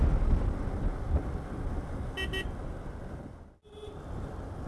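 Steady low rumble of a motorcycle ride, engine and wind noise, with two quick horn toots about two and a half seconds in. The sound drops out for an instant just before four seconds, and one more short toot follows.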